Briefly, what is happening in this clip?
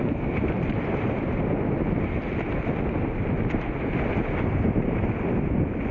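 Strong wind buffeting the microphone over the rush of choppy water against the hull of a small sailboat, a Chrysler 22, under way. Loud and steady.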